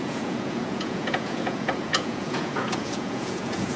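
Small irregular clicks and taps of plastic and metal parts being handled by hand inside a copier's photosensitive drum unit, over a steady hiss.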